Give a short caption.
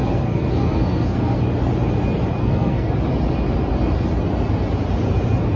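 Steady low mechanical drone that holds an even level, with a faint high whine above it.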